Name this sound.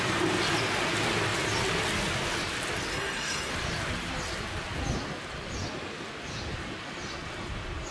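bell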